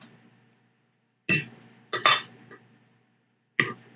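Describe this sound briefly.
Cutlery clinking and tapping against a plate of tortellini while eating: about eight short, sharp clinks spaced irregularly, with quiet in between.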